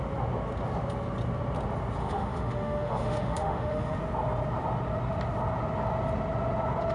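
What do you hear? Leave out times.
Hokuriku Shinkansen train heard from inside the passenger cabin as it pulls out of a station: a steady rumble of the running gear under a traction-motor whine that climbs slowly in pitch as the train gains speed.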